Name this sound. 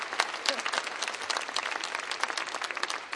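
applause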